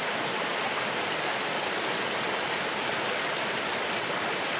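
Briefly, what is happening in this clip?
Shallow mountain river rushing over a small rocky cascade.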